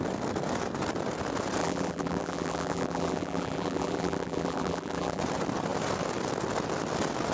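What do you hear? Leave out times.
Steady rush of wind and road noise inside a car driving along a highway at speed.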